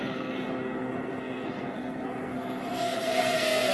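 Racing FPV quadcopter motors whining in flight, a steady mix of tones; about three seconds in a louder, wavering whine comes in over it.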